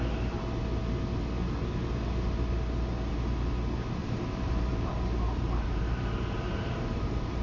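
Metro train running between stations, heard inside the passenger car: a steady low rumble with a few faint, steady whines above it.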